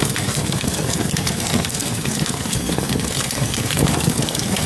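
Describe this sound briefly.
Wood fire burning in a fireplace: a steady low rush of flames with frequent sharp crackles and pops from the burning logs.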